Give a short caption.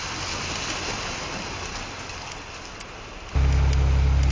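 Toyota Land Cruiser SUV driving off-road: a crackling wash of tyres on dirt and gravel and splashing water.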